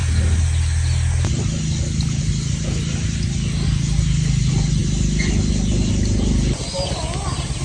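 A low steady rumble, broken off about a second in by a small stream gurgling over stones, which stops abruptly near the end and leaves quieter outdoor ambience with faint bird calls.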